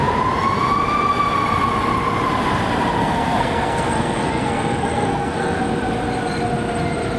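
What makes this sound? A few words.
siren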